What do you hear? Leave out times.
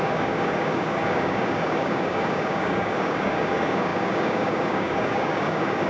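Steady cockpit noise of an Airbus A320-214 taxiing with its CFM56 engines at idle: an even rush with a faint steady whine.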